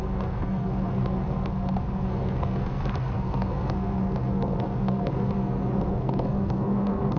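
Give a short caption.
Riding noise of an e-bike: a steady low rumble of wind and road, with a constant low hum whose pitch does not change, and faint scattered ticks.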